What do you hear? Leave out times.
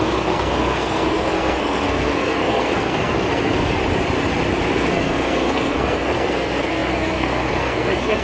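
Engine running steadily at idle while a grain auger runs and grain pours from a grain truck's chute into the auger hopper, a continuous mechanical drone with a steady hum. The level dips briefly a few times.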